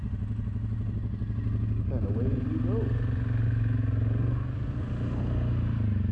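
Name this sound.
ATV engine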